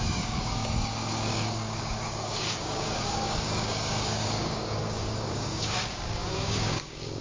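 Walkera 4F200 RC helicopter with a Turbo Ace 352 motor on an 18-tooth pinion, climbing at full throttle in a full-stick punch-out. The main rotor gives a steady hum under a high motor whine, and the sound eases off about six and a half seconds in.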